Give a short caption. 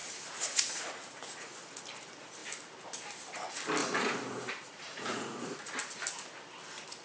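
Dogs playing with a person: scuffling and many small clicks and knocks.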